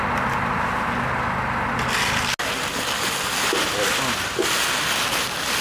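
A steady low hum and hiss, then, after a cut about two and a half seconds in, black plastic garbage bags rustling and crinkling as litter is stuffed into them, with a couple of short voice sounds.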